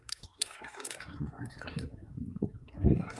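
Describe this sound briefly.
Water splashing as a person wades through shallow sea water.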